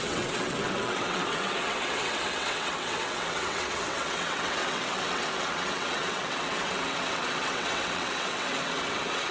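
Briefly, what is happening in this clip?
Red Dragon cold pyro fountain firing a tall column of sparks, a loud continuous hiss.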